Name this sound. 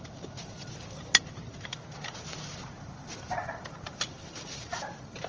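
animal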